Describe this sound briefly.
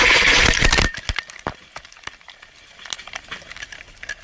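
Helicopter crashing.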